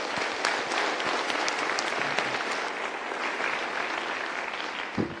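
An audience applauding in a large hall: many hands clapping at once, steady for several seconds and then dying away near the end.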